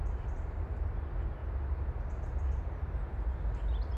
Safe in this enclave, the weight and wash of movement presses in. Resting above this mass, the passing clatter of a wheelbarrow, the chatter of magpies and the encircling rustle of wildlife growing familiar with my presence.